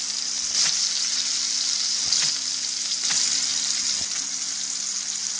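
Minced mutton kebabs sizzling steadily as they shallow-fry in hot oil in a pan, with a few brief crackles as more pieces go in.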